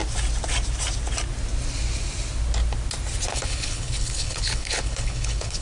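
Scattered light clicks and ticks at irregular spacing, with a brief scrape about one and a half seconds in, from a Phillips screwdriver turning screws in a laptop's bottom cover and from gloved hands handling the case. A low steady hum runs underneath.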